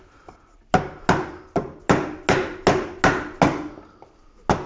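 Rubber mallet striking a block of wood held against a steering-head bearing race, driving the lower race into the head tube of a Honda CT70 frame. A run of about eight sharp knocks, roughly three a second, starts about a second in, and two more come near the end.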